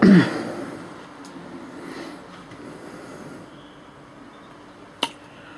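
Bicycle brake lever snapping back with a sharp click, followed at once by a short cough, then quiet room tone broken by one more click near the end.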